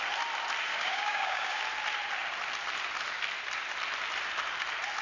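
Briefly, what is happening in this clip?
Audience applauding.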